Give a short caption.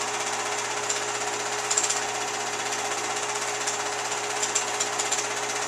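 Home-movie film projector running: a steady mechanical whir and clatter with a faint hum and scattered small ticks.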